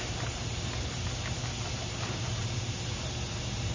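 Steady hiss with a low hum under it. A few faint, short scrapes come from a red abrasive scuff pad rubbed over a primed part.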